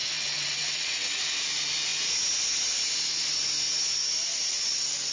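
Small internal-combustion engine of a live diesel garden-scale model locomotive running, a steady high-pitched whine over a low hum, loudest about halfway through.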